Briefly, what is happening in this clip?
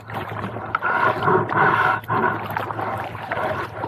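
Kayak paddle strokes splashing and sloshing in the water, in uneven bursts.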